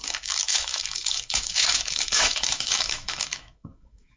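Trading-card pack wrapper being torn open and crinkled by hand, with several sharp crackles; it stops about three and a half seconds in.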